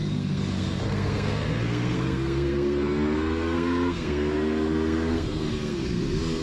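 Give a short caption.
Onboard sound of a YCF SM 190 Daytona pit-bike supermotard's single-cylinder four-stroke engine under hard riding, the revs climbing and falling again and again through the corners, with sudden drops in pitch several times as the throttle closes or a gear changes. A steady rush of wind noise lies under it.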